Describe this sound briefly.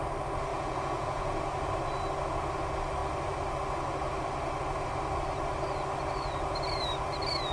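A steady, even hum and hiss.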